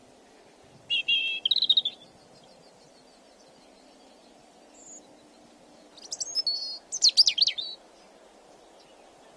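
A small songbird sings two short bursts of quick, varied chirping phrases, about a second in and again about six and a half seconds in, over a steady low background noise.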